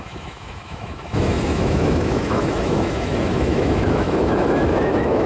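Wind rushing over the microphone of a camera on a moving bicycle, with road noise; it jumps suddenly louder about a second in. A faint high whistle comes and goes near the end.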